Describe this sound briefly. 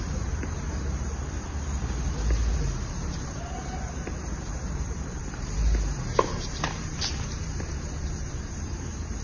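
Crickets chirring steadily in a high, even drone, with bursts of low rumble coming and going.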